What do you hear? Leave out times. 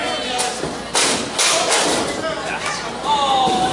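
Spectators shouting.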